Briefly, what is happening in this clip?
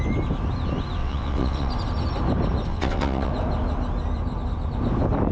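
A vehicle engine running steadily with a low rumble.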